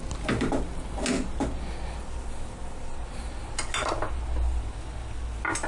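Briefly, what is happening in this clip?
Metal ladle scraping and clacking irregularly against a nonstick frying pan as shrimp in a thick salted-egg sauce is tossed over low heat.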